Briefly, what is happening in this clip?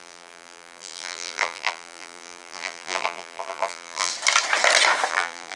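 Footsteps scuffing and crunching on a gritty concrete floor, with scattered clicks of handling noise.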